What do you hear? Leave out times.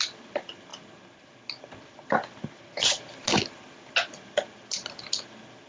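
Trading cards being handled off-camera.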